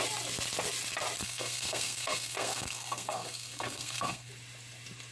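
Ginger, garlic, shallots and green onion sizzling in oil in a pot on heat a little too high, slightly burning them, with a wooden spoon stirring and knocking against the pot in sharp clicks. About four seconds in it cuts suddenly to a quieter, steady hiss from a small saucepan of boiling water.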